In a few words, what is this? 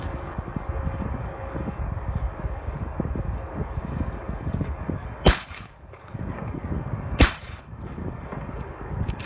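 shotgun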